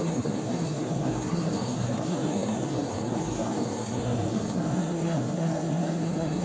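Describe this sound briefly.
Steady industrial roar of steel plant machinery around a ladle of molten steel, even in level throughout.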